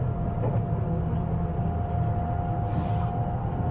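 A 253 series electric express train running at about 80 km/h: a steady low rumble with a thin whine that slowly rises in pitch as the train gains speed. There is a brief hiss about three seconds in.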